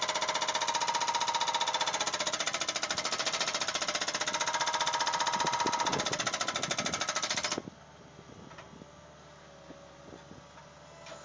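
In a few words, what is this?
hydraulic breaker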